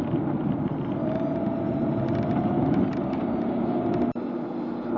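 A car's engine and road noise heard from inside the cabin while driving, a steady low rumble with a faint whine that rises slightly in pitch from about a second in. The sound dips for an instant about four seconds in.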